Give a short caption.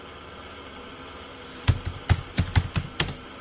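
Computer keyboard typing in short bursts of keystrokes with pauses between.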